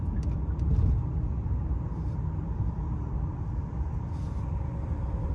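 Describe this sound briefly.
Road noise inside a moving car's cabin on a highway.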